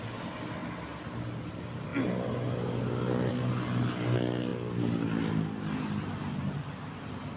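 Road traffic noise, with a passing motor vehicle's engine hum coming up about two seconds in and dropping in pitch as it goes by, fading out around six seconds.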